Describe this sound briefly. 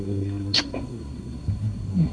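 A woman's voice making soft, wordless comforting sounds in several held, steady-pitched hums, broken by a few short mouth clicks.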